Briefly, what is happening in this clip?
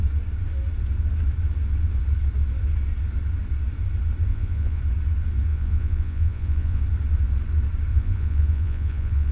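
Steady low rumble of wind buffeting the microphone of a camera held out at a moving car's window, mixed with the car's road and engine noise.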